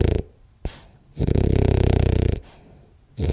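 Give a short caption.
French bulldog snoring hard in its sleep.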